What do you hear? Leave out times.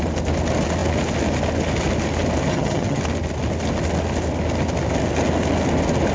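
Rain falling on a car's roof and windows, heard from inside the car: a steady, dense patter of drops with a steady low hum beneath it.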